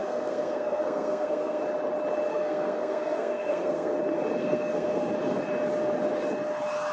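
Jet airliner engines running, a steady rushing noise with a constant whine through it.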